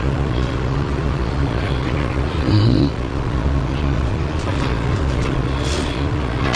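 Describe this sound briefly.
Steady low drone of machinery running in a food truck kitchen, with a constant hum over it. Now and then there are light clinks and knocks of kitchen work.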